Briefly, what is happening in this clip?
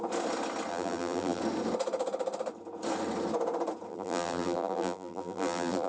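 Bench drill press running, its bit cutting into a metal fence-post bracket to enlarge a pre-drilled hole.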